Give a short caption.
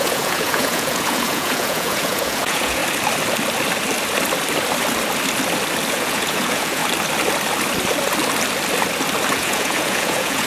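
Steady rush of a nearby river and waterfall, an even flowing-water noise with no pauses.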